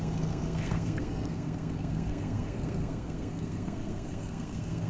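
Steady low motor hum over a low rumble, with a couple of faint clicks about a second in.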